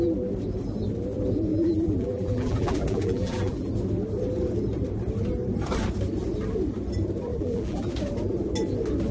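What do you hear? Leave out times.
Domestic pigeons cooing, several birds' coos overlapping in a continuous rising-and-falling run, with a few short clicks.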